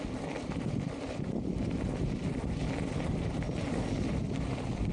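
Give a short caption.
Wind buffeting the microphone over the rolling rumble of an electric unicycle on a gravel path, with a steady low hum throughout.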